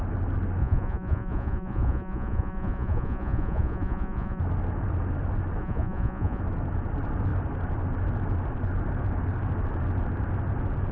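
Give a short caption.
Steady, loud noise of a moving road vehicle: engine and road noise with a strong low rumble.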